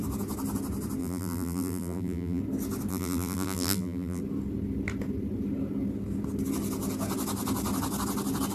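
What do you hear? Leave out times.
Coloured pencil scratching on paper, on and off with short pauses, over a steady low hum.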